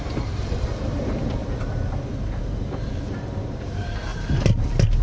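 2008 Mini Cooper S turbocharged four-cylinder heard from inside the cabin while driving: a steady low engine and road rumble, with a few sharp knocks a little before the end.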